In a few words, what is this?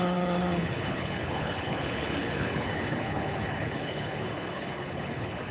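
scooter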